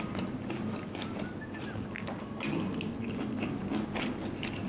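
Close-miked chewing and biting of food, with many small wet clicks and light crunches.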